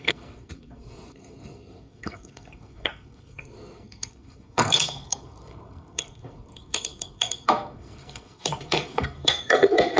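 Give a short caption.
Kitchen clatter of cookware and utensils.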